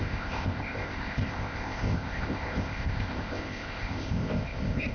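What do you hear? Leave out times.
Steady running noise of a Tokaido Line electric train heard from inside the passenger car.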